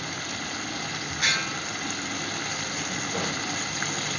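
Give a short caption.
Marinated pork pieces frying in oil in a small marble-coated electric multi-cooker pot: a steady sizzle that grows slowly louder, with a few small pops.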